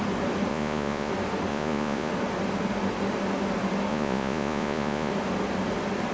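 Steady room tone: an even hiss with a low, constant hum underneath, as from a fan or electrical equipment, unchanging throughout.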